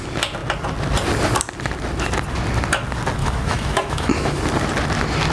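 Irregular small clicks and scrapes of hand work with a screwdriver, driving screws back in by hand at the motorcycle's fuel tank. They sit over a steady low background noise.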